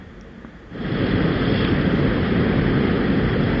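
Water rushing over rocks in a shallow stream, a steady noise that is quieter for about a second and then comes in louder.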